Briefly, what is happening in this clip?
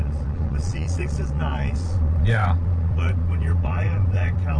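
Cabin drone of a C7 Corvette Z06's supercharged 6.2-litre V8 and road noise while cruising at about 55 mph.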